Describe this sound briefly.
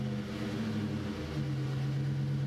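GMC Sierra pickup's engine heard through a newly installed Flowmaster Force II cat-back exhaust, revved up and down several times. After a short break it runs at a steady speed.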